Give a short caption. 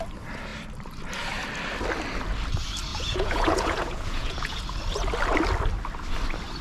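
River water flowing.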